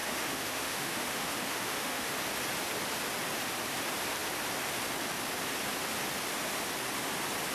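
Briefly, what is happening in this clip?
Whitewater rapids rushing steadily: churning water pouring over and around boulders, one continuous, even noise.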